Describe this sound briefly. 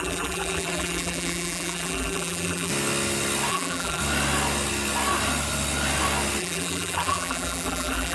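AOKE DCZ7X CNC flatbed cutter running as its tool head moves back and forth cutting thick EPE foam.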